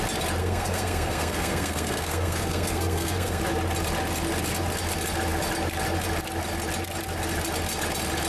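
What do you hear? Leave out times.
1968 Bombardier tracked snow plow's engine catching on a jump start after its battery died: scattered knocks and clatter.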